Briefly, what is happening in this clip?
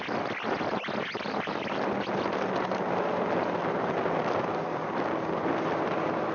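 McLaren MP4-12C driving at speed.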